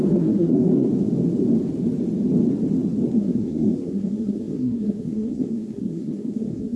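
Rolling thunder, a low rumble that is loudest at the start and slowly dies away.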